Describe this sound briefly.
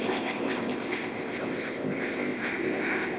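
Harrier GR7 jump jet's Rolls-Royce Pegasus turbofan running loud and steady in flight.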